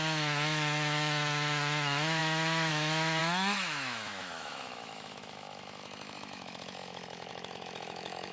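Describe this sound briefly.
Husqvarna 450 chainsaw's 50 cc X-Torq two-stroke engine running at full throttle while the chain cuts through a log, its pitch dipping slightly under load now and then.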